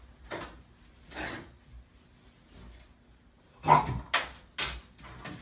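Puppy's claws scrabbling and scraping against the side of a bathtub as it struggles to climb in: a few short scrapes, then a louder, quicker flurry of scrapes and bumps about three and a half seconds in.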